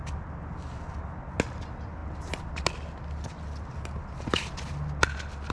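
Pickleball paddles hitting the hard plastic ball in a doubles rally: several sharp pops at uneven intervals, the loudest about four and a half seconds in, with shoes scuffing on the hard court between hits.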